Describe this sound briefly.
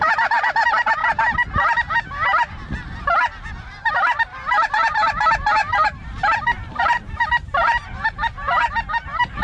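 A large flock of snow geese calling, many birds honking at once in a dense, continuous chorus of short, high, nasal calls.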